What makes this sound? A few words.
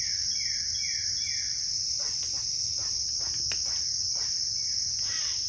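insects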